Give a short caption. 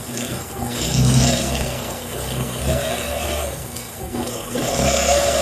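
APQS longarm quilting machine running and stitching, its motor whine wavering in pitch and louder in spells as the machine speeds up and slows down.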